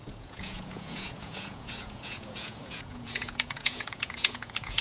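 Aerosol spray paint can sprayed in short bursts, a hiss about three times a second, quickening into rapid short spurts in the second half.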